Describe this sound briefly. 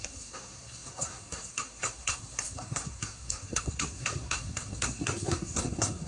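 Cleaver chopping chicken into small pieces on a round wooden chopping board.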